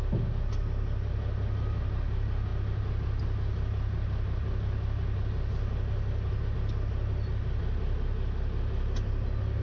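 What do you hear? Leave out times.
Dump truck's diesel engine running steadily: a deep, even rumble heard from inside the cab, with a few faint ticks.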